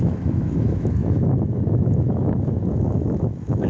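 Wind buffeting the microphone of a phone carried on a moving bicycle: a loud, unsteady low rumble.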